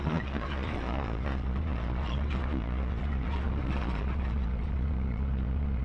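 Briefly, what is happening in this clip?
Volvo compact excavator running steadily while its bucket drops loads of scrap metal into a trailer: irregular crashing, clanking and crunching of metal over the engine's low hum.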